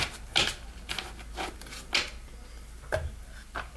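Paper index cards being handled and tapped on a wooden table: about seven sharp, irregular clicks and taps. The loudest come about half a second in and just after two seconds.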